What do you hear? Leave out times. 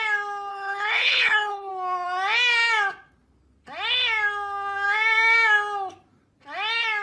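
Grey-and-white domestic cat meowing over and over. Its long, wavering meows run together in groups of two or three, with short breaks between the groups.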